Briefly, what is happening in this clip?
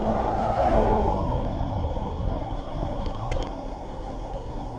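Wind buffeting a handlebar-mounted GoPro's microphone, over the rolling tyre noise of a gravel bike on pavement.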